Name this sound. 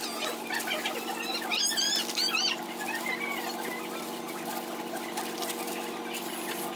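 bird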